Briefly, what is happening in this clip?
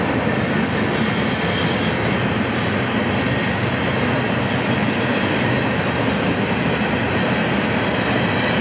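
A freight train's cars rolling past on the track. The noise is steady and loud enough to drown out a person talking.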